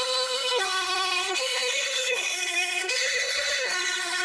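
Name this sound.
siren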